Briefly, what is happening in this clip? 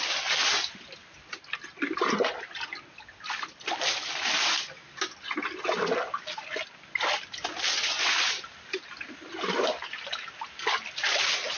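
Muddy water being bailed from a shallow pool with a plastic bucket.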